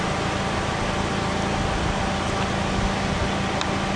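Small Toyota car's engine idling, a steady hum with hiss, and a single click about three and a half seconds in.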